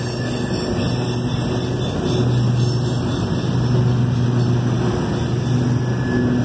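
Scag Tiger Cat II zero-turn mower's engine running steadily under mowing load, a constant low hum over a rushing noise.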